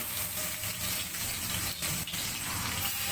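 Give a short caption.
Pieces of snakehead fish sizzling and spitting as they fry in hot mustard oil in a kadai, a dense hiss with scattered crackles.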